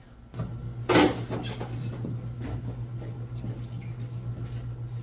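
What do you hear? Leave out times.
Kitchen work sounds.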